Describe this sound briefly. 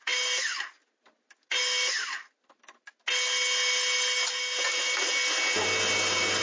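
Metal lathe running with a steady hum while a drill bit in its tailstock bores out the worn centre of a plastic shopping-cart wheel.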